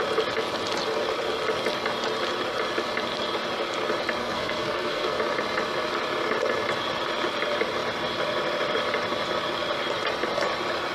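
Electric mixer running steadily at low speed, its beaters churning thick chocolate cupcake batter, with faint irregular ticks.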